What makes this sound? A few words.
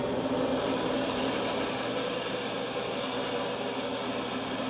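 mixer pump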